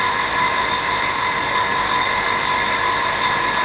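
Steady room noise: an even hiss with faint, steady high whining tones.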